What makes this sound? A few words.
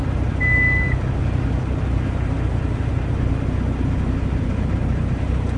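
car exhaust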